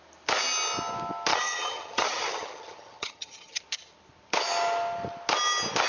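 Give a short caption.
Glock 19 9mm pistol fired in four quick strings of shots, with steel targets ringing after the hits. The clanging rings linger over each string before short quiet gaps.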